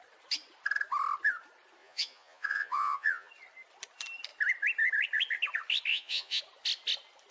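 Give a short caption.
White-rumped shama singing loudly.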